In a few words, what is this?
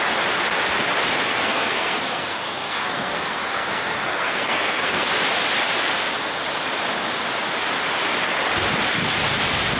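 ocean waves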